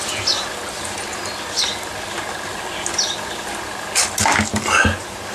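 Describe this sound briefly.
Fingers handling small plug-connector pins and wires: light rustling.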